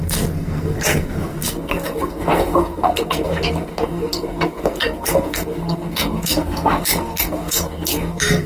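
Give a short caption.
Close-miked chewing of sauce-coated chicken lollipops: a faint, irregular run of small wet mouth clicks and smacks, with a few louder chomps.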